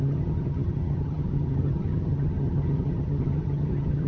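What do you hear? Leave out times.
Road and tyre noise inside the cabin of a Tesla Model 3, a steady low rumble.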